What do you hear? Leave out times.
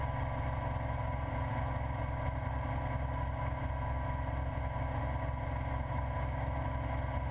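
Ural sidecar motorcycle cruising at steady road speed: its air-cooled flat-twin engine running steadily under a heavy rumble of wind on the microphone.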